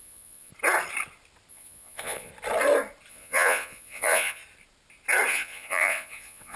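Dogs barking in play while roughhousing, a Shetland sheepdog and a Rhodesian ridgeback: a string of about seven short, loud barks starting about half a second in.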